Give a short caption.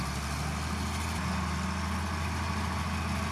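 Heavy diesel engine of earthmoving machinery running steadily with a deep drone.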